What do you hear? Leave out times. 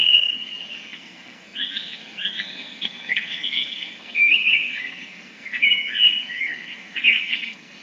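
Small forest songbirds singing.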